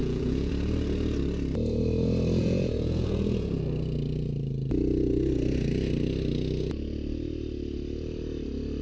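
Quad bike engine running and revving hard over dirt, its pitch rising and falling. The sound changes abruptly about one and a half, four and a half and six and a half seconds in.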